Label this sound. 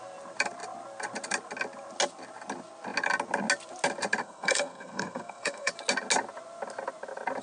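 shaft and bearings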